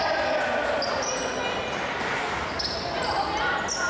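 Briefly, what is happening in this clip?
Basketball game sounds in a large sports hall: sneakers squeaking briefly and often on the hardwood court, players calling out, and the ball bouncing.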